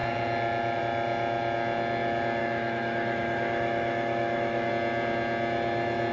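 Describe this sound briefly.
Electric hydraulic pump of a Bonny Doon press running with a steady hum while the ram drives the punch through a deep-drawing die.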